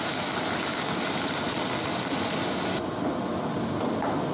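Hot frying pan of spiced potatoes sizzling with a steady hiss as boiled peas are tipped in; the hiss cuts off suddenly about three seconds in. A wooden spatula stirring follows, with a couple of light knocks against the pan.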